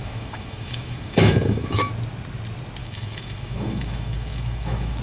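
A single sharp knock on the metal workbench about a second in as something is set down, then faint scattered clicks and clinks of small caged roller bearings being handled for lubrication.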